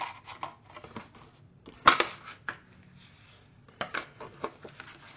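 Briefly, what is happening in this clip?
Bone folder creasing the score-line folds of a cardstock spine, with paper handling: a run of uneven short scrapes, rustles and taps.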